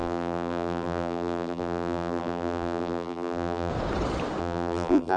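Steady rush of river current with wind on the microphone, while a hooked trout splashes at the surface about three and a half seconds in. Near the end, two short loud vocal exclamations.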